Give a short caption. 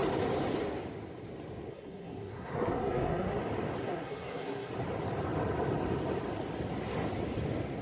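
Small waves breaking on a sandy beach and washing up the shore. The surf rises and falls again and again as each wave comes in and drains back.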